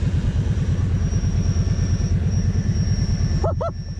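Kawasaki KVF 750 Brute Force quad's V-twin engine idling steadily, with a thin high whine over it. Two short chirps sound about three and a half seconds in.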